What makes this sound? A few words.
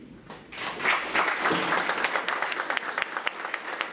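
applause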